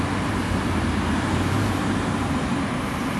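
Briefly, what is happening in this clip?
Outdoor ambience of road traffic.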